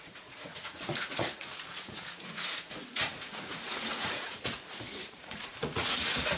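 Groenendael Belgian Shepherd dogs moving about close by, with short scattered dog sounds and scuffling, and a louder burst of noisy scuffling about five and a half seconds in.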